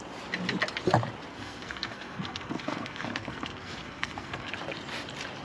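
Wild raccoons feeding on scattered dry cereal: a steady patter of small clicks, taps and crunches, with a couple of short voice-like sounds about half a second in.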